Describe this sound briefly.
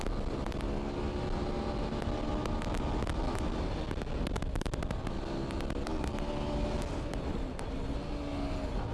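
Motorcycle engine at highway speed, heard from the rider's seat with wind rush on the microphone.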